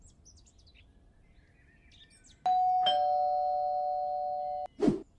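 A two-tone doorbell rings a ding-dong about halfway through, its lower second tone held for nearly two seconds before cutting off abruptly. Faint bird chirps come before it, and two thumps follow near the end.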